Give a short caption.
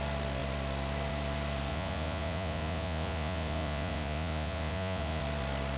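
Steady mechanical drone of a helicopter's engine and rotors, heard from inside the aircraft, with a constant whine over it.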